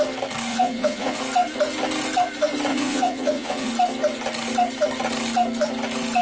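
Cuckoo clock's brass movement ticking as it runs. The ticks come in close pairs, an uneven tick-tock, with a pair a little under once a second.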